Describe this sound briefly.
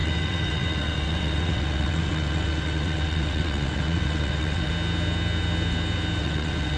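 Steady drone of a helicopter's turbine engine and rotors: a low hum with a few steady high whining tones.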